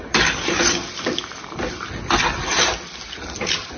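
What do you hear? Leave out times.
Metal ladle stirring thick, sticky cornflour halwa with ghee in an aluminium pan.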